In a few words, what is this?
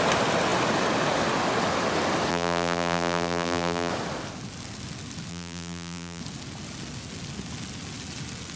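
rushing noise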